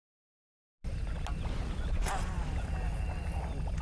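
A second of dead silence, then outdoor ambience with birds calling. A sharp click comes about one and a half seconds in, and a brief louder rustle a little after two seconds.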